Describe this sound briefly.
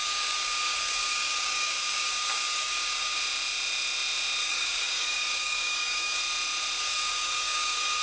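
Early General Electric 9-inch DC electric motor built for the Bradley GTE kit car, free-running with no load on 12 volts: a steady high whine with the hum of its brushes and bearings.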